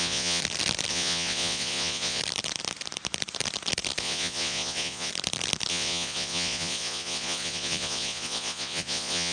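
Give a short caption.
Brothers Fireworks Krakatoa ground fountain burning: a steady, loud hiss of spraying sparks thick with fine crackling.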